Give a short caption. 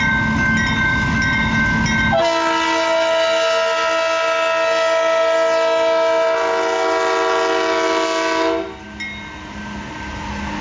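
Crossing bell ringing as a BNSF GE Dash 9 locomotive approaches.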